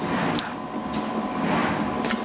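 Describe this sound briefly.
Fotopoulos seedling-tray transplanter running: a steady machine hum from the conveyor drive with irregular clacks and knocks of the mechanism.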